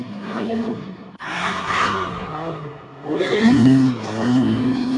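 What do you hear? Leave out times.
Two-stroke engine of a Ski-Doo Summit snowmobile running hard in deep snow, its pitch dipping and climbing as the throttle is worked.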